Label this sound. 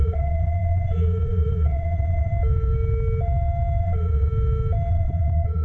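crossing siren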